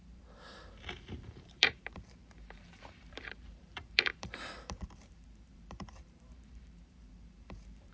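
Scattered light taps and clicks close to the microphone, two of them sharp and much louder about one and a half and four seconds in, with a couple of short soft rustles between.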